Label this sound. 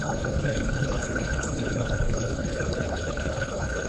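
water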